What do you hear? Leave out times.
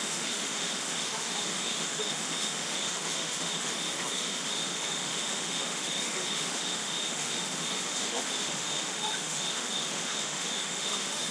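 Steady rainfall, with an insect chirping in an even, high-pitched rhythm throughout.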